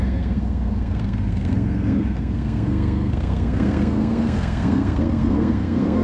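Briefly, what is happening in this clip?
Can-Am Renegade XMR 1000R ATV's V-twin engine being ridden hard on a dirt trail, revving up and down with the throttle.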